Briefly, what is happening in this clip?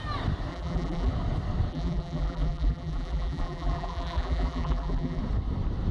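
Road traffic on a wet road: cars and a bus driving past with steady tyre and engine noise.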